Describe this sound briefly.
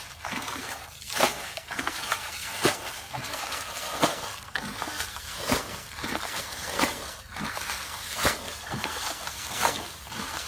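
Hands plucking feathers from a wet poultry carcass in a metal bowl of water.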